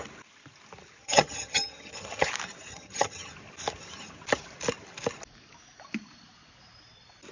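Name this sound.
knife chopping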